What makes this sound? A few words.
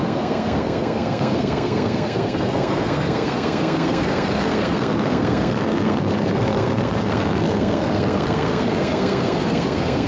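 quadcopter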